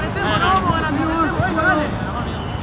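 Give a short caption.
Football players' scattered shouts and calls across the pitch over a steady background noise.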